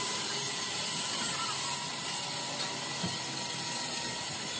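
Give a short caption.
A handheld electric power tool running steadily on the steel of a truck chassis frame.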